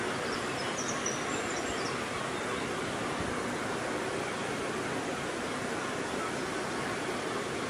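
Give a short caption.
Steady rushing outdoor noise, even throughout, with a few faint high bird chirps now and then.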